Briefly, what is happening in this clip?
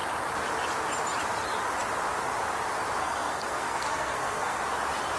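Steady rushing outdoor background noise, with scattered light ticks and clicks from birds pecking seed on a plastic feeder tray.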